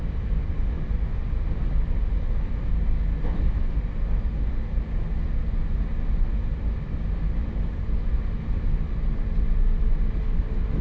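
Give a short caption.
Inside a JR Hokkaido 721 series EMU motor car (KuMoHa 721) coasting with power off: steady rumble of the wheels on the rail and a low hum, broken by a few light knocks.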